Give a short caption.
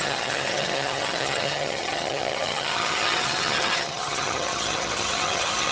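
DeWalt cordless drill driving a 19 mm socket, running steadily to spin a bracket bolt down tight.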